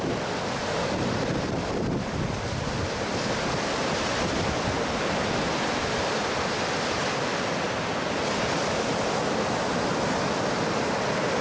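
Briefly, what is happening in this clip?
Baltic Sea surf breaking and washing up a sandy beach in a steady, continuous rush, with wind buffeting the microphone.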